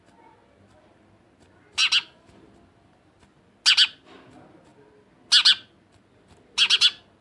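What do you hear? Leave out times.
House sparrow calling: a series of about twenty short, harsh chirps at irregular intervals, some in quick pairs.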